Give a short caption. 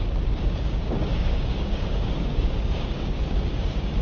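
Heavy rain on the roof and windshield of a 1997 Chevrolet Corsa Wind, with tyre hiss on the wet road, heard from inside the cabin.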